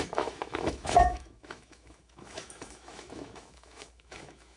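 Cast-iron weight plates clanking together as a 5-pound plate goes into a fabric bag with a heavier weight. There is one loud, briefly ringing clank about half a second in, then faint rustling and shuffling as the bag is lifted.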